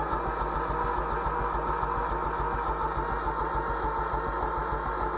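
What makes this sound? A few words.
engine cranking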